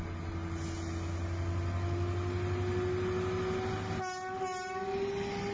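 Class 73/9 electro-diesel locomotive pulling a test train away, its engine running with a steady tone that slowly rises in pitch as it gathers speed, over a constant low hum. Two short sharp sounds come close together about four and a half seconds in.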